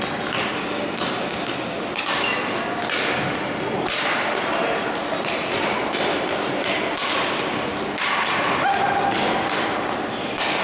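Badminton rackets striking shuttlecocks in rallies on several courts at once: sharp, irregular hits, about one or two a second, echoing in a large sports hall.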